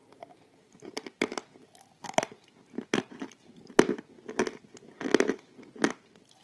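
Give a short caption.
Close-miked biting and chewing of pressed Turkestan edible clay tiles.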